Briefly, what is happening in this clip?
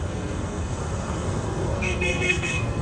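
Road traffic with vehicle horns: several short horn toots scattered through, over a steady low vehicle rumble.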